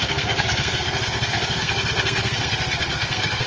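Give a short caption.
Yamaha Mio Sporty scooter's single-cylinder engine running steadily with the CVT cover off, belt and pulleys spinning and the CVT noisy: the noise is traced to an oversized shim ring fitted at the rear pulley, which has worn other parts.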